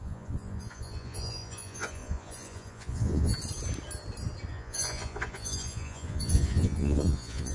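Wind rumbling on the microphone, swelling twice, with scattered faint high ticks.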